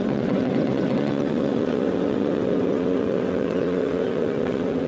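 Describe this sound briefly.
ACA SuperBanshee outdoor warning siren sounding its steady test tone. The pitch drifts slightly lower and the sound slowly gets quieter.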